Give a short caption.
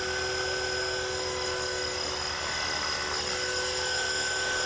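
Blade 330X electric RC helicopter in flight: a steady whine from its brushless motor and rotor.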